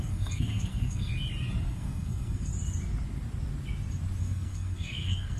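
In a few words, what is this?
chirps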